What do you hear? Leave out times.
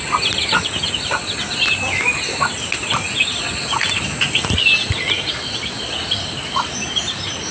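Hen's chicks peeping constantly in short, high chirps.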